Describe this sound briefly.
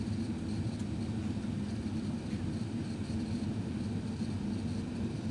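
Steady drone of an Airbus A380 cabin in flight on descent, engine and airflow noise heard from a window seat, deep and unchanging.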